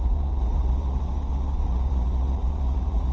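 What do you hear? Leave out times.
Diesel engine of a fire apparatus idling steadily, heard from inside the cab while the truck stands still.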